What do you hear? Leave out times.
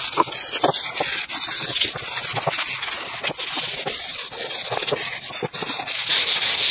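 Hand sanding of pine with 220-grit sandpaper, smoothing dried wood putty: a steady rasp of quick back-and-forth strokes.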